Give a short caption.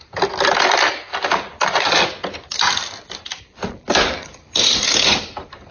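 Lego bricks being handled and pulled apart: irregular clusters of light plastic clicks, rattles and short scrapes as a cylinder of a Lego engine model is taken apart.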